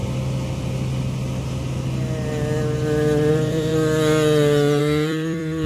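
Combine harvester engine running steadily, with a higher droning note that comes in about two seconds in and holds until near the end.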